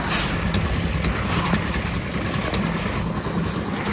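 Concrete mixer machine's engine running steadily, with a hiss laid over it for about three seconds from just after the start.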